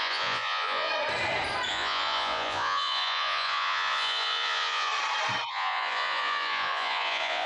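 Indoor volleyball match audio in a gymnasium: a steady din of many voices from the stands and court, with ball contacts and a sharp knock about five and a half seconds in.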